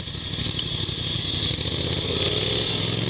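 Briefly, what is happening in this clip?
ATV engines idling with a steady rapid low pulse.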